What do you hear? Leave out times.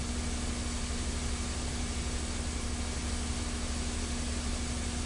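Steady hiss with a constant electrical hum underneath, unchanging throughout and with no speech: the noise floor of an old recording carrying no programme sound.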